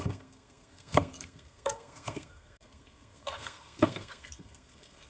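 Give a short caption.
Irregular knocks and wet squelches of raw pork intestine being kneaded and rubbed with salt by hand in a metal pot, to clean it.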